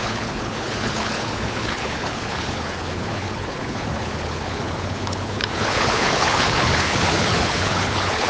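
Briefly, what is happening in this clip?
Steady rush of water and wind with a faint low hum underneath.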